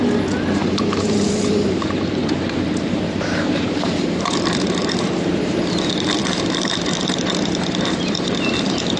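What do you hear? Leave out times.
Baitcasting reel being wound in, a fast, fine ticking whir, over a steady low hum.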